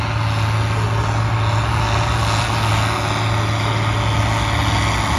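Deutz-Fahr AgroStar tractor's diesel engine working hard as it drags a weight-transfer pulling sled, a steady low drone with no change in pitch.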